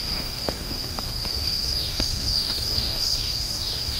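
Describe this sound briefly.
Evening insect chorus.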